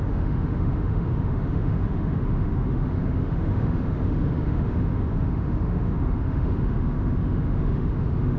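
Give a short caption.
2024 Audi A3 Sportback with its 1.5 TFSI turbo four-cylinder petrol engine, driving at speed on the motorway: a steady, even rumble of tyre, wind and engine noise.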